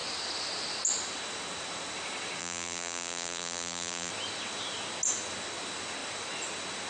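Northern cardinal giving two sharp, high chip calls about four seconds apart, over a steady background hiss with fainter birdsong in between.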